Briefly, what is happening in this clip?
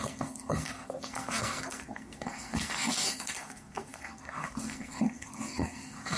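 Small dogs crunching and chewing capelin: irregular wet crunches and bites.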